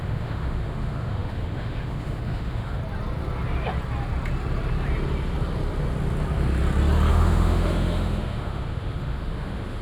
Zhongxing St., Dayuan Dist. - in the traditional market area
Walking in the traditional market area, traffic sound